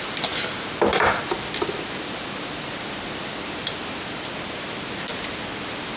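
Light clicks and taps from handling battery cells and solder wire during soldering, with a short cluster about half a second in and a few single ticks later, over a faint steady hiss.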